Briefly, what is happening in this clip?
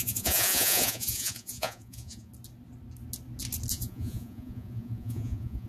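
Polished tumbled stones clicking and clattering together as they are handled, in scattered bursts.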